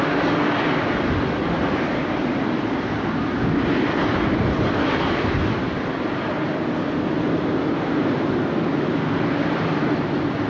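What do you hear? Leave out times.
Boeing 777-200ER's twin jet engines at taxi power as the airliner rolls past.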